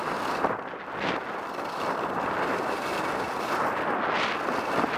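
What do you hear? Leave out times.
Wind rushing over the microphone of a skier's camera during a downhill run, mixed with the steady hiss and scrape of skis carving on packed snow.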